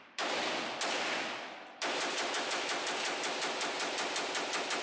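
AK-pattern rifle fired in an indoor shooting range: two single shots about half a second apart, then a fast string of about six shots a second for some three seconds. Each shot rings on off the range walls.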